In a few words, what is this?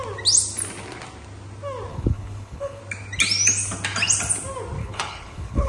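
monkey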